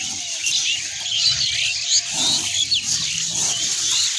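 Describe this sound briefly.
A herd of pigs grunting low and intermittently as they root and feed among dry leaves, with steady rustling underneath.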